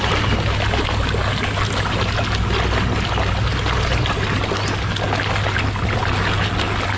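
Water churning and splashing at the surface as a large Siamese carp is held in the lake to revive it, with a steady low hum underneath.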